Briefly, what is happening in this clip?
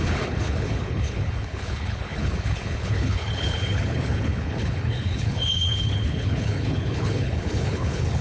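A CSX freight train's hopper and gondola cars rolling slowly past, a steady low rumble of wheels on rail. Scattered metallic clanks and several brief high-pitched wheel squeals come through it.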